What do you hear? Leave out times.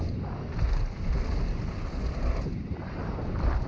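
Wind buffeting an action camera's microphone on a mountain bike riding fast down a dirt trail. Under it, the tyres rumble over the rough ground and the bike clatters with irregular knocks.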